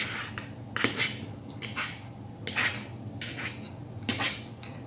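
Knife and fork clicking and scraping on a plate while cutting chicken, in short, irregular strokes about once a second.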